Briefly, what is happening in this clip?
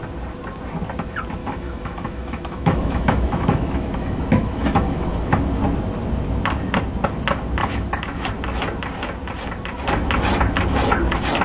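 A cat's claws scratching and tapping at a cardboard box and a shelf while it digs.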